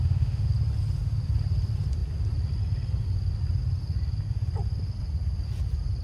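Outdoor ambience: a steady, uneven low rumble under a continuous high-pitched drone, with a few faint ticks.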